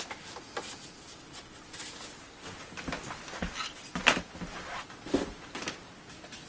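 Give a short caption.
Irregular rustling and handling noises of paper and plastic kit packaging.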